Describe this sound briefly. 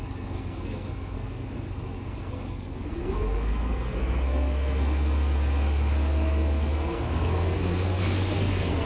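Mercedes-Benz OM926 diesel engine of a 2008 Mercedes-Benz OH1830LE bus, heard from inside the passenger cabin.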